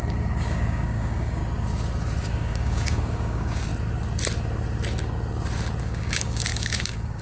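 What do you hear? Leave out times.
Tractor engine running steadily with a low hum.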